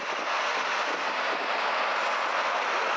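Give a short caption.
Steady rushing noise of traffic and moving air heard from the open top deck of a moving tour bus.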